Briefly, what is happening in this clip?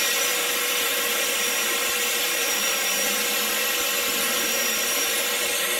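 Hot air rework gun blowing a steady rush of hot air with a faint steady whine, reflowing a small chip back onto a tablet motherboard.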